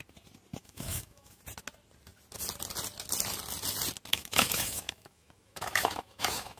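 Paper and plastic packaging from a phone box being handled, torn and crinkled by hand: a short rustle, then a longer stretch of tearing and crinkling, then two more brief rustles near the end.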